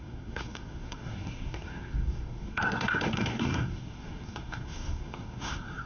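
An empty plastic soda bottle knocking and crackling against a hardwood floor for about a second, about two and a half seconds in, with a few light clicks before it.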